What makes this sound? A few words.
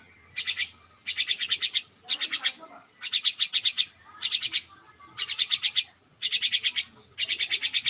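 myna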